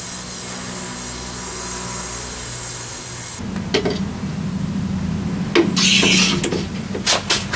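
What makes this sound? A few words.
rubbing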